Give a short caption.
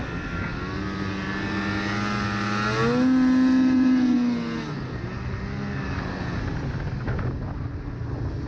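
Snowmobile engine running at speed under the rider, its pitch rising and falling with the throttle.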